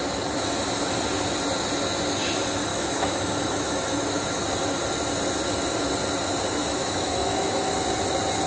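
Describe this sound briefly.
A DART electric commuter train standing at the platform, giving off a steady hum and hiss.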